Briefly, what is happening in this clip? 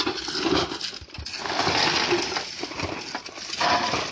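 Stone ballast of a railway track clinking and crunching in irregular, uneven bursts, stones knocking against each other.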